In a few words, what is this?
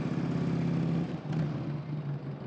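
vehicle engine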